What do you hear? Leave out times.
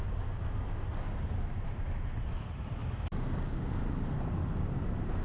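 Steady road traffic noise with a strong low rumble from passing vehicles.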